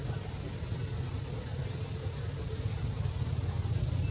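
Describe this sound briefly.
Steady low rumble of an engine running nearby.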